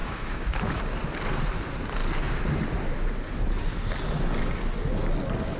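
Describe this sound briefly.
Wind rumbling over a helmet-mounted camera's microphone while the wearer skates, with ice-skate blades scraping and hissing on the ice.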